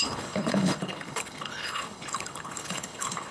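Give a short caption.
Kitchen sounds.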